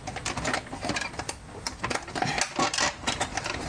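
Hard plastic parts inside an Epson L3210 printer's mechanism clicking and knocking irregularly as a stuck white plastic part is pulled and worked by hand.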